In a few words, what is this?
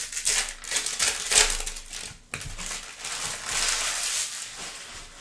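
card pack wrapper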